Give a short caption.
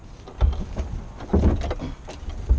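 Metal rescue hardware clinking and rattling as it is handled.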